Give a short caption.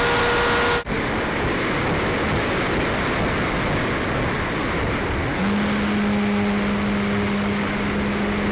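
Onboard audio of an electric RC plane's 1250kv brushless motor and propeller at full throttle: a steady high-pitched whine over heavy wind rush.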